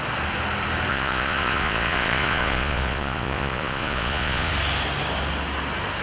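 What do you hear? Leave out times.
Road traffic.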